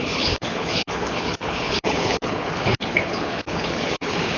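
Batter-coated paneer pieces sizzling as they deep-fry in hot oil, a steady fizzing hiss that briefly drops out about twice a second.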